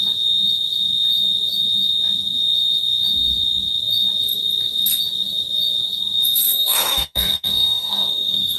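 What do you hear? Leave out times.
A steady high-pitched insect trill. A few brief clicks or knocks sound over it.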